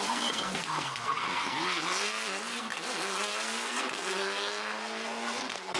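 Rally car engines at full throttle, the pitch dipping and climbing several times as the drivers lift off and change gear, with tyre noise from the wet, loose road. The sound switches abruptly to another car near the end.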